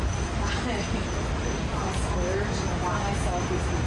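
Street ambience: a steady low rumble of traffic, faint voices of people talking nearby, and a continuous high insect trill, typical of crickets.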